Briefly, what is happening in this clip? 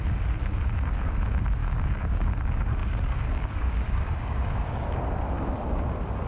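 Wind buffeting the microphone and tyre noise from a bicycle ride on a snowy road: a steady low rumble under an even hiss.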